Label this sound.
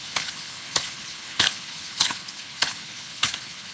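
tool strikes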